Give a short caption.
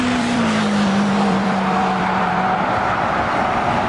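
Steady road traffic: lorries and cars passing one after another, mostly tyre and road noise.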